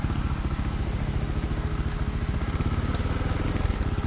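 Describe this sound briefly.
Trials motorcycle engine revving up and down as the bike climbs a rocky trail, heard close from on the bike.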